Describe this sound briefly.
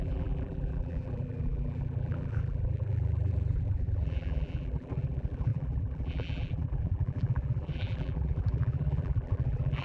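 Kawasaki Versys 650 parallel-twin engine running as the motorcycle is ridden.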